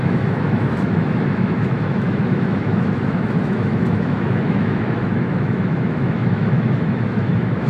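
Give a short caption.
Cabin noise inside an E2 series Shinkansen running at high speed.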